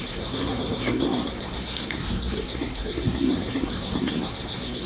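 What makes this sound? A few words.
insect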